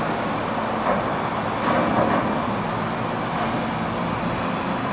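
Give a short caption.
Diesel engine of a Terberg terminal tractor running steadily at low speed while towing, over steady harbour vehicle noise.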